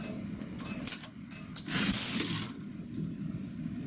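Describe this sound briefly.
Single-bed knitting machine.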